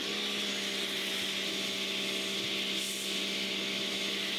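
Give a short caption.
Rock&Rocker electric pressure washer's motor and pump running with a steady whine under the hiss of the spray.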